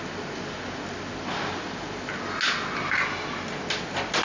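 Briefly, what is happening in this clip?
Handling noise from a plastic wireless charging pad and its USB cable.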